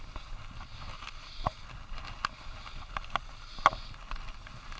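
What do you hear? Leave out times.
Skis sliding and scraping over a groomed, corduroy-textured snow piste on a downhill run. Irregular sharp clicks and knocks come through over a steady hiss, with a low rumble of wind on the body-worn camera's microphone.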